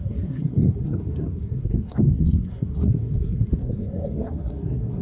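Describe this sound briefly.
Lake water lapping and sloshing against shoreline rocks.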